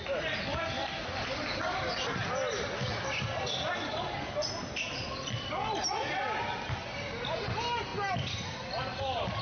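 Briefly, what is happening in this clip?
Live basketball game sounds in a large gym: a ball bouncing on the hardwood court in repeated knocks, with players' shouts and calls mixed in, echoing in the hall.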